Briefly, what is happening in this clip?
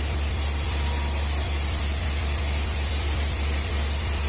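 Large band sawmill running and sawing a trembesi (rain tree) log: a steady, loud machine drone with a high hiss.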